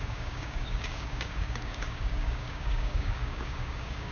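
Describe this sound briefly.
Steady outdoor background hiss, with a few faint clicks and low rumbles as the handheld action camera is moved around.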